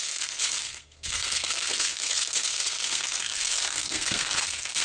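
Small plastic bags of diamond-painting drills and their packaging crinkling as they are handled and gathered up, with a short break about a second in.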